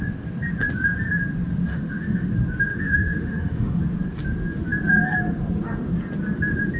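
Night-time countryside animal chorus: a near-continuous high, whistle-like calling in short overlapping notes, with a lower call about five seconds in, over a steady low rumble.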